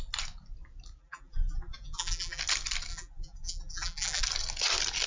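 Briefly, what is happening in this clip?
Trading-card packs and their box being torn open and crinkled by hand: spells of crackly wrapper rustling and tearing, with sharp clicks and taps as the packs and cards are handled.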